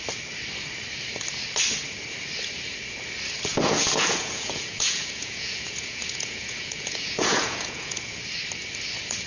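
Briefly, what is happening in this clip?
Bamboo burning in an open fire, its sealed stem sections bursting with sharp pops and cracks at irregular intervals, a few much louder than the rest, over a steady hiss of flames.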